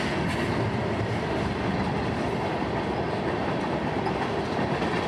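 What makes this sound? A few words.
freight train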